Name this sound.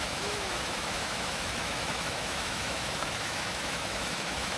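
running water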